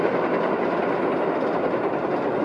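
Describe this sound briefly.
Kintetsu limited express electric train passing over a steel girder railway bridge, a rumble of wheels and bridge.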